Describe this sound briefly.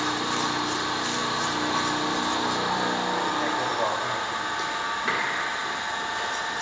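Steady mechanical hum with several whining tones held throughout.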